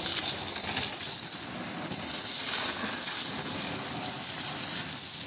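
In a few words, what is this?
hose spray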